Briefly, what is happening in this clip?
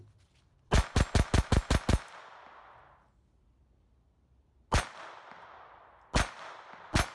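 Astra Cub .22 Short pocket pistol firing.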